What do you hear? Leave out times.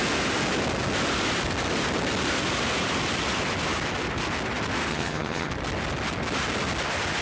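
Loud, steady wind buffeting the phone's microphone, mixed with the wash of surf breaking in foam on a pebble shore.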